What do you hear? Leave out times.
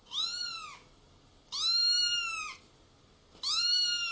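A kitten meowing repeatedly.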